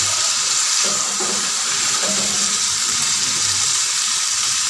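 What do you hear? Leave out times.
Potato and radish-pod curry boiling and sizzling steadily in a pan over high heat as its water cooks off, before the oil separates. A few short scrapes of a silicone spatula stirring the pan.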